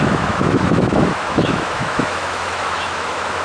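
Leafy tree branches rustling and crackling as a branch holding a honeybee swarm is shaken by hand. The rustling is strongest in the first half and dies down to a faint steady hiss.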